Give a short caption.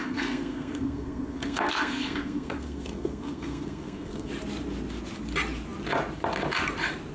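Large kitchen knife cutting raw chicken and knocking on a wooden cutting board while fat and wing tips are trimmed off.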